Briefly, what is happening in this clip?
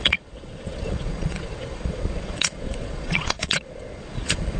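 Muffled water sloshing and gurgling heard through a camera held at and under the water surface.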